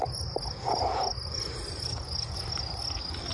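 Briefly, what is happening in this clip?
Night insects chirping steadily in a high pitch, with a few sharp clicks.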